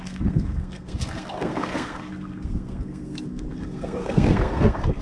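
Canoe being paddled: paddle strokes swishing through lake water, the strongest about four seconds in, over a steady low hum.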